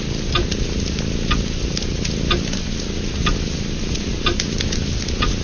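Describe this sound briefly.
Origami paper being creased and handled close up: a steady crackly rustle with many small clicks.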